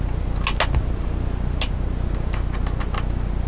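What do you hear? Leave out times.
Steady low hum with scattered light clicks and taps of a small screwdriver working the screws out of the plastic underside of a Samsung GT-8000 laptop.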